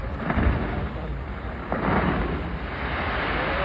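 Fireworks going off: a continuous rumble of booms with several sharper bangs and crackling, and whistles beginning near the end.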